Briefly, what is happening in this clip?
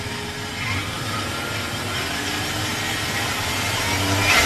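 Small electric motor spinning a paint-covered canvas.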